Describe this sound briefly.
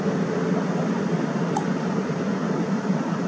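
Rushing water of shallow river rapids pouring below a low step, a steady, even noise.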